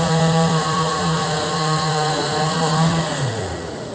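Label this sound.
engine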